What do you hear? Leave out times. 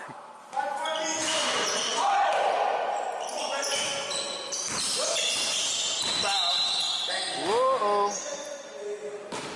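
A basketball bouncing and being dribbled on a hardwood gym floor, with a couple of brief shoe squeaks and players' voices, all echoing in a large hall.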